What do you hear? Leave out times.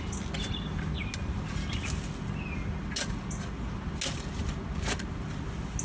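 Hand tool striking into soil and roots while digging.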